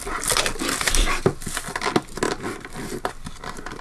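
Plastic shrink wrap being torn and crinkled off a sealed cardboard box of hockey cards, in short irregular rips, the sharpest about half a second in.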